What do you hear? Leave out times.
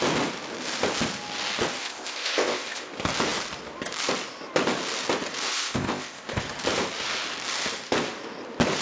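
Aerial fireworks display firing a dense barrage.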